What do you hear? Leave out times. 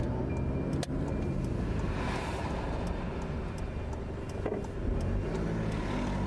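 Car engine and road noise heard from inside the cabin during slow town driving, a steady low rumble whose engine note rises and falls several times as the car pulls away and eases off.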